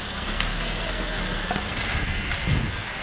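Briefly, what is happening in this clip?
Nissan NT400 Cabstar truck's diesel engine running as the truck drives by over wet ground.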